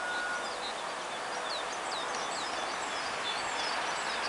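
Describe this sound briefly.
Small birds chirping and twittering in short high notes, scattered throughout, over faint outdoor background noise.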